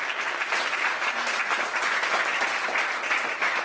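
Theatre audience applauding, a dense steady clatter of many hands clapping.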